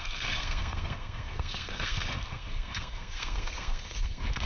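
Someone wading through a shallow stream and then pushing on through thick weeds: splashing steps and swishing vegetation with a few sharp knocks, over a constant low rumble of handling and wind on a body-worn camera's microphone.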